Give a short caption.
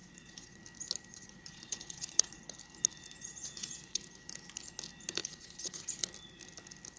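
Falling snow pattering faintly: many small, irregular ticks.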